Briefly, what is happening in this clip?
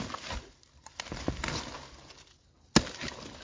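Hand digging for a wild tuber with a hoe in dry soil and dead grass: scattered crackling and tearing of dry stems and roots, and soil being scraped and pulled by hand. There are a few sharp knocks of the hoe.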